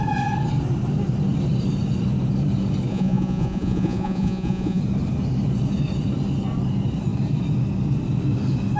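R142 subway car running on the rails: a steady, loud rumble of wheels and car body, with a faint high whine above it. A short high tone of about half a second sounds near the start and again near the end.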